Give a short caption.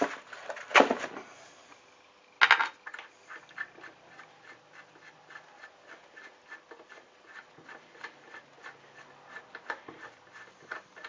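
Metal transfer-case parts clattering and knocking as the two aluminium case halves are handled and fitted together.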